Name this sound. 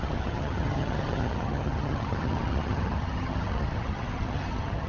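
traffic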